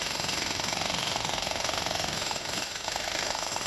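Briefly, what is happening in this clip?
Makita HM1306 electric demolition hammer running steadily, its chisel bit hammering rapidly into broken concrete.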